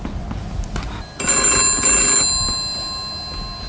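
Telephone bell ringing once, starting about one and a half seconds in and lasting about a second, its bell tone then fading out slowly.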